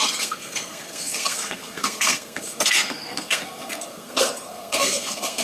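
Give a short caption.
Eating by hand: fingers mixing rice and tapping and scraping on a stainless steel plate, with chewing and lip-smacking, heard as a run of irregular short clicks and taps.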